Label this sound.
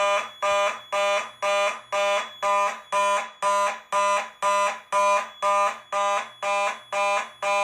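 fire alarm horn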